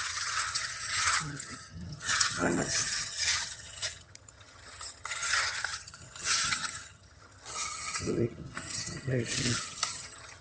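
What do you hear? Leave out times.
Dry bamboo leaves and litter rustling and crackling as someone pushes and steps through a bamboo clump. The sound comes in two long stretches of close, irregular crackling with a calmer gap in between.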